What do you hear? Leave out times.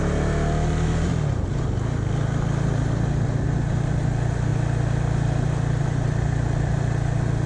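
KTM 390 Adventure's single-cylinder engine running under way.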